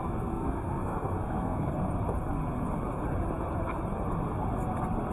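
Steady busy city-street ambience: an even wash of traffic rumble and background noise with no single sound standing out.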